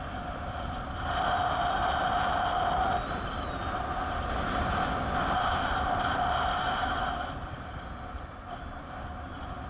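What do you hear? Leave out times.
Airflow rushing over the microphone of a paraglider in flight in gusty wind.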